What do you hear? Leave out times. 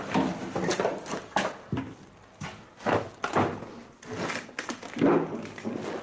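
Footsteps over loose rubble and debris.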